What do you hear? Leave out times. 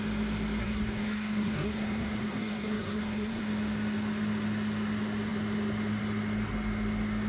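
Voron 2.4 3D printer running while printing its first layer: a steady hum and whir of its cooling fans and stepper motors.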